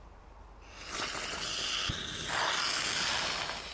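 A 'rose' ground-spinner firework with a bang burning in a toy truck's cab: a loud hiss of spraying sparks starts about a second in and grows louder about halfway through, with a few small pops.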